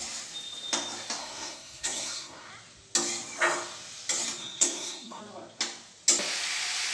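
Steel spatula striking and scraping a steel kadai over and over as broccoli is stir-fried, each knock ringing briefly, with frying sizzle underneath. Near the end the sizzle suddenly jumps to a loud, steady hiss.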